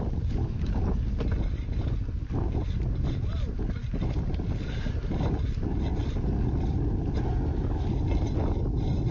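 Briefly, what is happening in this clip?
Steady wind rumble on the microphone of a camera riding on a moving bicycle, with the tyres running over a wet dirt road and frequent short clicks and rattles from the bike.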